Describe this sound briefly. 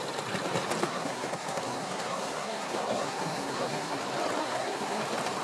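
Gauge 1 live steam model of an NSWGR C32 class locomotive running along the track.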